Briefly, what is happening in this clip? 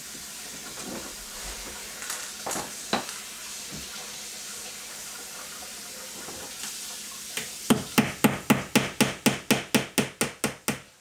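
Hand hammer nailing baseboard molding to the wall.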